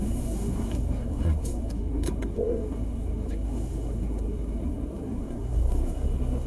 Soundscapes > Other
A short recording of the interior of a Citreon Berlingo van starting up, seat belt being put on and slowly moving off.
belt, driving, engine, interior, recording, seat, start, van